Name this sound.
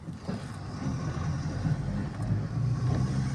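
bus engine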